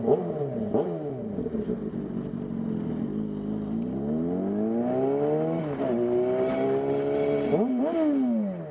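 Car engine accelerating, its pitch climbing steadily and then dropping sharply at each gear change, about five and a half and seven and a half seconds in, after some quick rises and falls at first.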